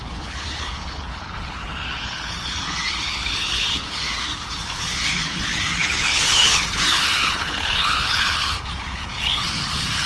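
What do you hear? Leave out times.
Brushless electric motor of a 1/8-scale RC GT car (Serpent SRX8 GTe) running laps, a high whine that rises and falls again and again as it accelerates and brakes through the corners, over a low rumble.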